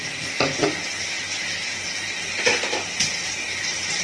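Metal fork clinking and scraping against a ceramic bowl a few times, in short separate touches, over a steady faint hum.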